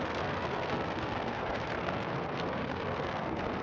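Steady wind rushing over the microphone on the open deck of a moving tour boat, over the boat's running engine and the rush of its wash.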